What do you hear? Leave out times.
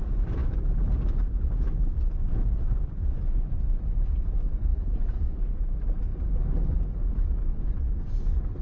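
Off-road vehicle driving over a gravel dirt trail, heard from a hood-mounted camera: a steady low rumble of wind and tyres with scattered knocks from gravel and bumps.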